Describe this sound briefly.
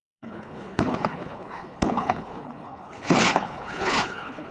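Consumer fireworks cake (Whirlwind of Caribbean Sea) firing shots.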